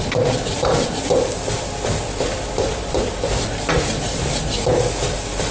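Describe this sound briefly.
Metal wok spatula scraping through fried rice and clanking against a steel wok in repeated, irregular strikes, over a steady frying sizzle.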